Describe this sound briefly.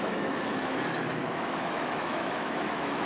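Busy town-street traffic dominated by diesel double-decker buses running and passing close by.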